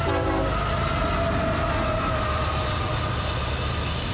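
CSX freight train passing close by: a horn blast cuts off about half a second in, then the diesel locomotives' low rumble and the rolling intermodal cars carry on, with a high whine that slowly falls in pitch over the next couple of seconds.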